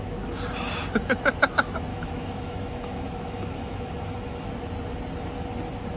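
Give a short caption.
A man gasping and crying out at the burn of extremely hot and sour sweets.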